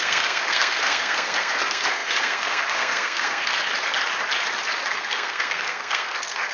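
Audience applauding: a loud, dense round of clapping from many hands that carries on steadily and eases off slightly near the end.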